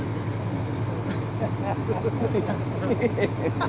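Men's voices talking and laughing off-mic over a steady low hum of background traffic.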